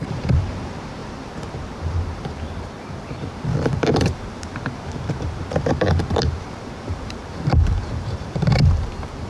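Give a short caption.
Fixed-blade knife carving notches into a green wooden stick.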